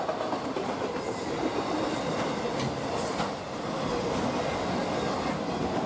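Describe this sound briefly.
Autorack freight cars rolling steadily past, their steel wheels clacking and rumbling over the rails in an unbroken stream.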